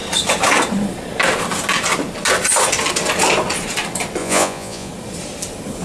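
Irregular crinkling of clear plastic packaging and small handling clicks as new fishing reels are unpacked, dying down about four and a half seconds in.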